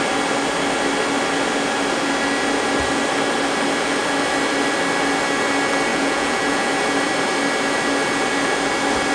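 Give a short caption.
Steady hum of a powered-up but idle CNC lathe, a constant drone with several held tones.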